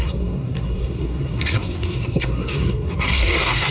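Scissors cutting a short slit into the center of a paper rose petal: a brief, faint crisp cut near the end, with a few light clicks of paper handling before it.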